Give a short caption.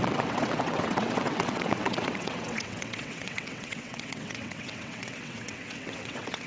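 A large audience making the sound of a rainstorm with their hands and feet.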